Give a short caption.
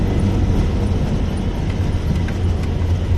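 A vehicle travelling along a road: a steady low engine drone under an even rush of road noise.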